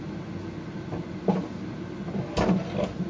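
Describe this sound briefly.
Hand tools being set down and picked up off to the side of a workbench.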